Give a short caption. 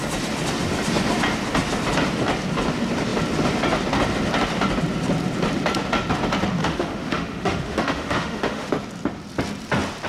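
Passenger coaches of a steam-hauled train rolling past, their wheels clicking over the rail joints.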